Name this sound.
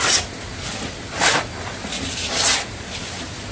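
scraping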